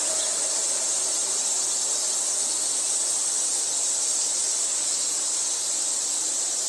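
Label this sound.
insects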